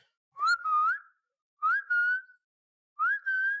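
Whistling: three short phrases, each gliding up in pitch and then held, with short pauses between them.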